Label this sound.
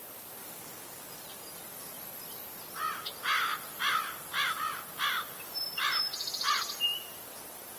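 songbird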